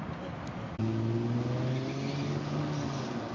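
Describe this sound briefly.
Steady rumble of road vehicles on a city street.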